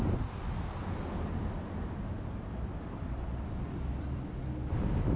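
Wind buffeting the microphone over steady outdoor street noise, with a louder gust about five seconds in.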